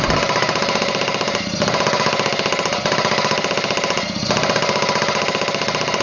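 Power hammer rapidly pounding hot railroad-spike steel on its anvil die, a fast, steady run of blows that breaks off briefly twice, about one and a half and about four seconds in.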